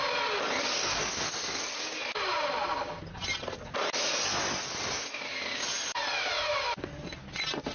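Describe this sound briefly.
Electric abrasive chop saw cutting steel pipe, its whine falling in pitch again and again as the disc bites into the metal.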